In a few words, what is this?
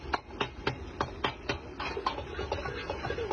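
wok and ladle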